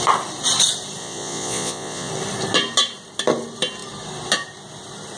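Sliced onions and green chillies frying in hot mustard oil in a metal pot, a steady sizzle, with a metal spoon stirring and clicking against the pot several times, mostly in the second half.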